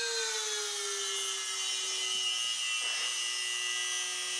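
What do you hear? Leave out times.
Handheld rotary tool with a small cut-off wheel running at high speed, grinding into a stripped, Loctite-seized screw head on a metal cover plate.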